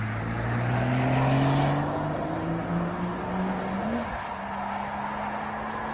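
Road traffic at a roundabout: a car drives past with its engine note rising steadily as it accelerates. The pitch drops once about three and a half seconds in and then holds steady. Tyre noise peaks about one and a half seconds in.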